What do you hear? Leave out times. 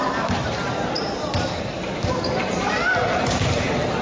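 Indoor volleyball play on a hardwood court: the ball being struck and hitting the floor, shoes squeaking briefly, and spectators and players shouting.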